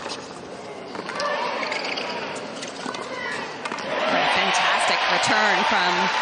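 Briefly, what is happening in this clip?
Tennis ball struck by rackets in a doubles rally: a few sharp hits.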